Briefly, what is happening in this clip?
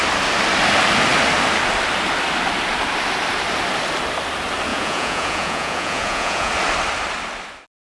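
Small surf breaking and washing over shallow sand.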